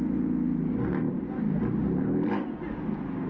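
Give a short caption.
BMW M4 DTM Safety Car's twin-turbo straight-six running at low, fairly steady revs through its quad exhaust as the car rolls slowly away.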